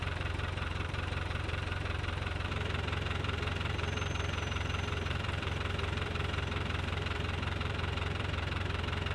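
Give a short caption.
New Holland L85 tractor's diesel engine idling steadily.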